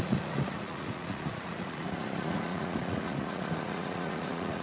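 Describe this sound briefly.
Yamaha MT-07 parallel-twin engine running through an aftermarket IXIL exhaust.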